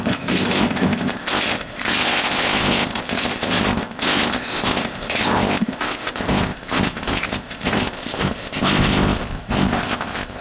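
Irregular rustling and crinkling, as of plastic bags and clothes being rummaged through by hand.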